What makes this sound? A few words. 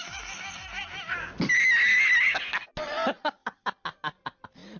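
laughter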